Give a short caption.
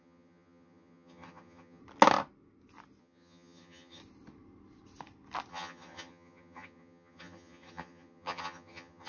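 Foil and plastic sheet-mask sachets crinkling and rustling in short, irregular bursts as they are handled and slid into a plastic fridge-door basket.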